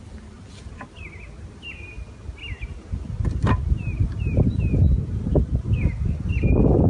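A small bird chirping over and over, short high downward-slurred notes about twice a second. Underneath is a low rumbling noise that grows from about halfway through and swells loudest near the end.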